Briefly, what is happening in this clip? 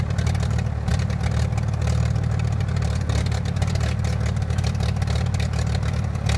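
1947 International Harvester McCormick Super W-6 tractor's gasoline four-cylinder engine running steadily while its hydraulic front-end loader is worked.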